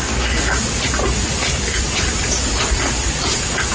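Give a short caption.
Close-up chewing of a crisp pizza crust: scattered soft crunches and small wet mouth clicks.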